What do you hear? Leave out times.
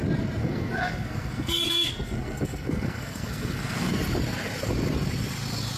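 Motor scooter riding along a town street, its engine and road noise steady throughout.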